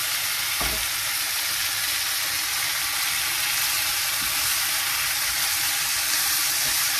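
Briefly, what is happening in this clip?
Cherry tomatoes, zucchini and yellow peppers frying in oil in a nonstick frying pan: a steady, even sizzle. A wooden spatula stirs them now and then, giving a few faint knocks.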